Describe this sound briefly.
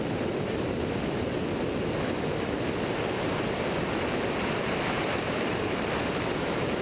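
Steady in-flight noise of an Airborne XT Tundra ultralight trike: its engine and pusher propeller running, blended with wind rushing over the microphone of the wing-mounted camera.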